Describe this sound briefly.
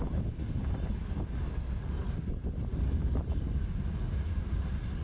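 Freight train hauled by a VR Sr2 electric locomotive passing below.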